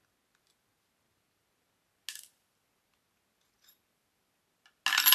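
The DRO read head's cover being dropped into a clear plastic parts container, landing with a short clatter near the end. A smaller, brief rattle comes about two seconds in.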